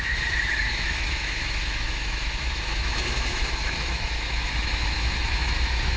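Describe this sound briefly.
Racing kart engine running at speed, heard from on board the kart, steady throughout. A brighter hiss swells up several times over it.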